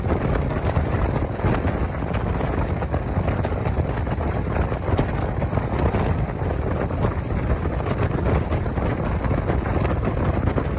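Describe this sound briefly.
Passenger train running at speed, heard from on board: a loud, steady rumble and rush of wheels on rail and passing air.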